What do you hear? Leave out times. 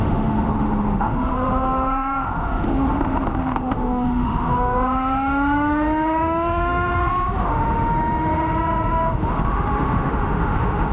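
Suzuki GSX-S750's inline-four engine running through a straight pipe with no muffler, riding through the gears. The note climbs as it revs and drops sharply at each gear change, several times.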